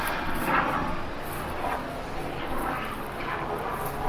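Steady city street ambience: the rumble of traffic on a downtown street, with an overhead aircraft or passing engine noise mixed in.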